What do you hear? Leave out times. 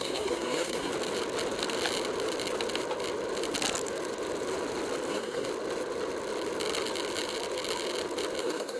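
Steady rush of wind and road vibration on a camera riding on a racing bicycle at about 25 to 29 mph, with a couple of sharp clicks.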